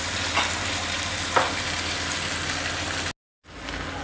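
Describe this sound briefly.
Onions, capsicum and fresh tomato paste sizzling in oil in a non-stick frying pan, a steady hiss, with a few soft knocks as a wooden spatula stirs the sauce.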